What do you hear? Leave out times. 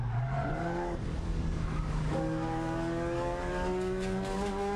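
1982 Mazda RX-7's 13B rotary engine at race pace, heard from inside the cabin.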